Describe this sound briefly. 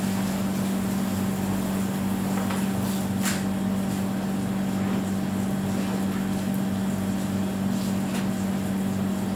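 A machine's steady, unchanging hum, with a few light knocks and clicks here and there.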